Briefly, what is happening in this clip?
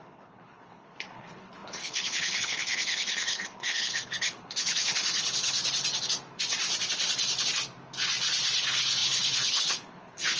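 Sandpaper rubbed by hand over the rusty steel rails of a bicycle saddle to take off surface rust.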